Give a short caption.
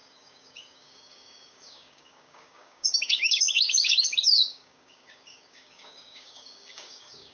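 European goldfinch singing.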